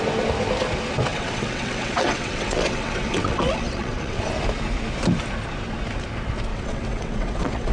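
A car door being opened and a man climbing into the passenger seat: a few scattered knocks, clicks and rustles over a faint steady low hum from the idling car.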